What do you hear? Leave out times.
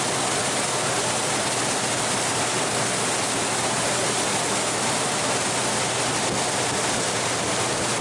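Steady, even rushing noise of wind and water streaming past a moving glacier cruise boat.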